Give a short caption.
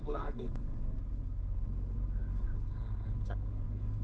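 Steady low rumble of a Renault car's engine and road noise, heard from inside the cabin while it drives, with a few light clicks.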